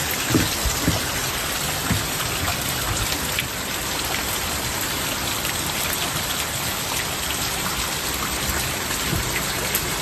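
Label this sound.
hiss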